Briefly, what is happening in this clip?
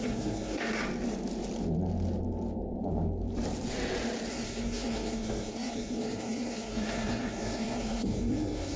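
Thin disposable plastic gloves crinkling as hands handle a plastic toner bottle, over a steady hiss, with a few sharp knocks of plastic scattered through.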